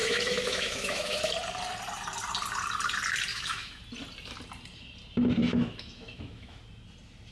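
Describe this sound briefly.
Water running from a kitchen tap into a container.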